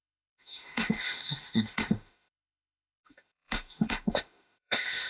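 Sharp clicks and knocks in two quick clusters, about a second in and again near four seconds, followed by a hiss lasting about a second near the end.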